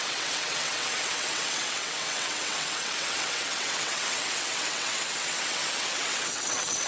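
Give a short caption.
Hand-held angle grinder grinding down weld built up on a steel ball-joint ball: a loud, steady grinding noise over the motor's high whine.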